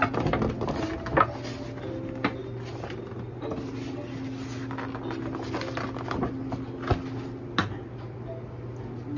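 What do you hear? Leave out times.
Fork scraping and tapping against a disposable aluminium foil pan while meat sauce is spread, with the thin foil crinkling as the pan is tilted and handled.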